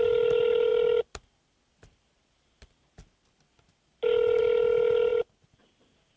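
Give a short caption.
Telephone ringback tone over a smartphone's speakerphone.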